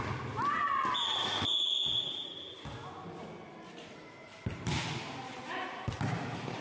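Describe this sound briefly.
Volleyball being played on a concrete court: the ball is repeatedly struck and thuds on the floor amid shoes and movement, with players calling out and shouting over it.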